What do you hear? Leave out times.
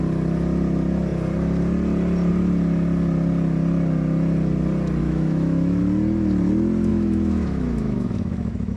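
Polaris RZR side-by-side engine running at a steady pace under the driver, heard from the cab.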